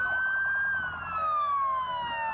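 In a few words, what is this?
fire truck siren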